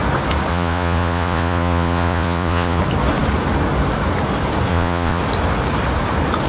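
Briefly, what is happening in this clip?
Light rain pattering on the water of a garden pond: a steady, even patter with faint scattered ticks of single drops.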